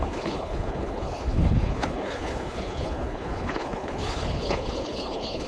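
Wind buffeting the microphone over the steady rush of a shallow river, with a few faint isolated clicks.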